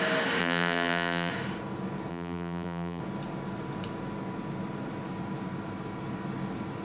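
CNC milling machine's spindle running with a steady high whine over a rush of noise, which cuts off about two seconds in. A quieter steady hum remains, with a single faint click about four seconds in.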